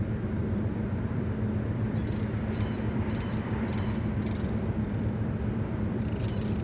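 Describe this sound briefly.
Steady low hum of an idling vehicle engine.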